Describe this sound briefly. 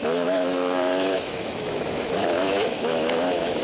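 Motocross dirt bike engine revving hard in repeated surges as the bike is ridden around the track. The pitch climbs through each surge and drops back between them as the rider shifts and rolls off the throttle.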